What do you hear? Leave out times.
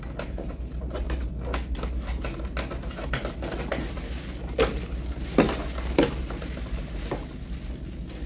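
Hard plastic parts of a toddler slide being handled and fitted together: scattered knocks and clatter.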